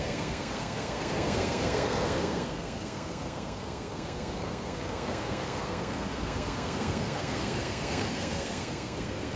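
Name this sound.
ocean waves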